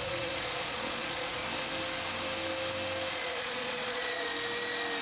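Electric drill with a hook-and-loop sanding pad running steadily, its disc sanding the inside of a manzanita bowl: a constant motor whine over the hiss of abrasive on wood.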